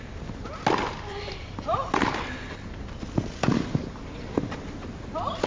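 Tennis rally on grass: rackets striking the ball back and forth, a sharp crack about every one and a quarter seconds, with softer ball bounces between. A player's short grunt goes with some of the strokes.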